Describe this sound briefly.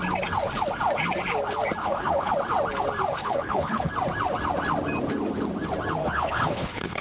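Police siren sounding continuously, its pitch rising and falling, over road and vehicle noise.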